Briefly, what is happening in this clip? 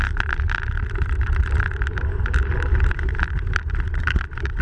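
Bicycle riding over snow, heard from a bike-mounted camera.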